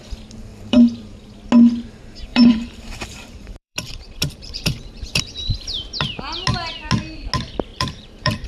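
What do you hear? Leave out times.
Wood being hewn by hand for an ox-cart axle: three heavy axe chops into the timber, each with a short ringing thud.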